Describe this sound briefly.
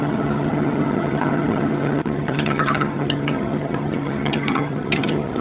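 Scattered light clicks and taps from a metal pot against a plastic funnel and bottle as thick ketchup is poured.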